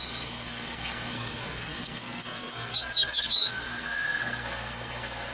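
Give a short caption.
Birdsong.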